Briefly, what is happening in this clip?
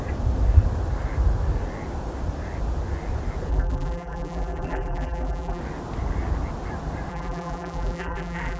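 A flock of geese honking as it flies over.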